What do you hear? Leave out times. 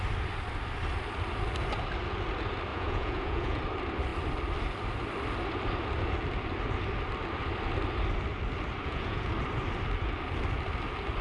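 Steady wind noise rushing over the microphone of a handlebar-mounted camera on a road bike riding at speed, with a heavy low rumble.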